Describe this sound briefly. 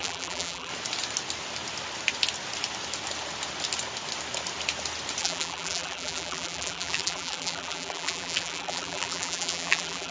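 Steady rain falling on plant leaves: an even hiss, dotted all through with sharp ticks of single drops hitting leaves close by.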